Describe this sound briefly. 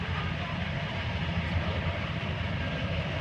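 Cog Railway steam locomotive working up the mountain grade, pushing its coach: a steady low rumble with no clear beat.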